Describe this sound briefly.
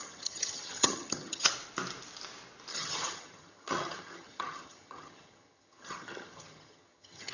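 Hands working a small clear plastic packaging box: a fingernail picking at its sticker seal, with irregular scratches, rubbing and clicks of hard plastic as the lid is worked open.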